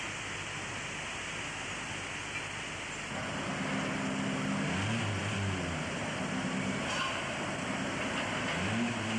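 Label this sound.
engine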